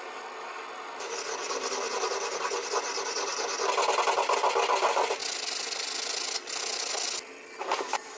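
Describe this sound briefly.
Hand polishing of a hard steel Deba knife blade on a whetstone and with sandpaper: repeated back-and-forth scraping strokes of abrasive on steel, in several separate stretches.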